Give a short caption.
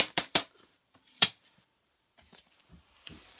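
Gritty dirt, crumbs and coins being poured and dumped from a plastic tub onto carpet, with the vacuum off.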